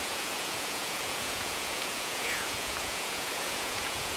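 Steady rain falling through the forest, an even hiss on the leaves and ground.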